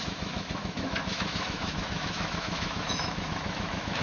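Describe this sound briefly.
Portable drum concrete mixer's engine running steadily with a low, even throb, with scattered clanks of metal pans and shovels as concrete is loaded into them.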